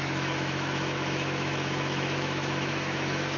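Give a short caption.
Tractor engine running steadily while towing a rotary hay rake, a low even hum.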